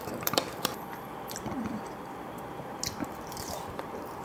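Small plastic dip cup having its peel-off lid pulled away: a few sharp clicks and crinkles in the first second, then scattered faint clicks as the cup is handled.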